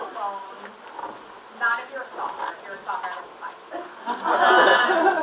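A woman's voice speaking on stage in a hall, indistinct, with a louder outburst of voice about four seconds in.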